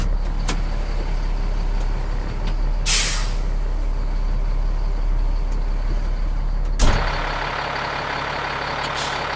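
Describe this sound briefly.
Caterpillar 3126B inline-six diesel of an M1078A1 LMTV military truck idling while it warms up, heard from inside the cab.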